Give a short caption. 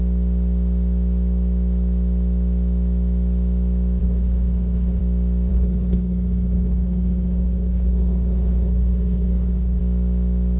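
Steady low electrical hum with a stack of evenly spaced overtones, unchanging throughout.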